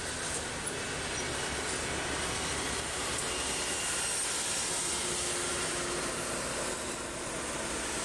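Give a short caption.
Freight train of covered hopper cars rolling past: steady wheel-on-rail noise with repeated clicking of wheels over the rail joints.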